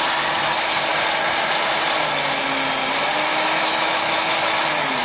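Countertop jug blender's motor running steadily as it grinds walnuts to a powder. Its pitch dips for a moment about halfway through, and the motor winds down as it is switched off near the end.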